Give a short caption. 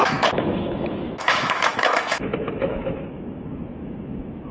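Skateboard wheels rolling on concrete, with several sharp clacks and knocks of the board and a fall as a street trick at a stair rail is bailed.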